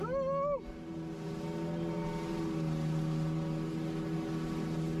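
Jet ski engine running steadily under way, an even drone over the rush of water. A short high whoop comes just under a second in.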